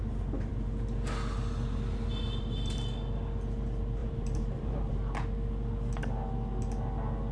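Steady low indoor hum, with a brief rustle and a few sharp clicks.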